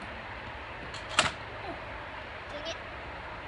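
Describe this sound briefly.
Kick scooter clacking and knocking on a concrete patio as it is hopped and its handlebars spun: about ten separate sharp knocks spread out over the stretch, over a steady low rumble.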